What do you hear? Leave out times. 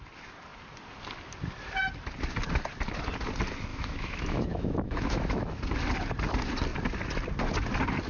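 Mountain bike riding fast down a dirt trail. Tyres roll on dirt, the bike makes many quick rattles and knocks over the rough ground, and wind rushes over the helmet camera's microphone.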